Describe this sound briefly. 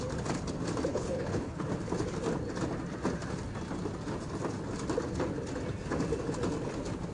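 A flock of feral rock pigeons cooing continuously, many birds overlapping, with frequent short clicks through the cooing.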